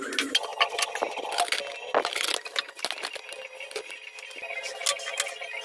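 Irregular sharp metallic clicks and knocks, a dozen or so, several much louder than the rest, from parts and tools being handled at a copy lathe.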